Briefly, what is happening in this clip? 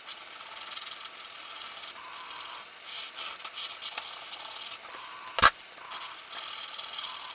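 Felt-tip permanent marker nib scratching and rubbing across card stock while colouring in areas, broken by a few sharp clicks from handling the markers and their caps.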